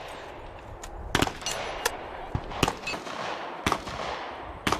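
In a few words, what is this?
submachine gun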